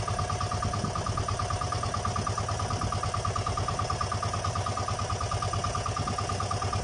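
Small engine of an outrigger fishing boat idling steadily, with a rapid, even beat.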